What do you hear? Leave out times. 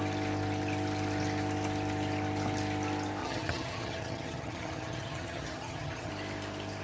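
Hang-on-back aquarium filter running: water trickles and splashes from its outflow lip into the tank over a steady pump hum.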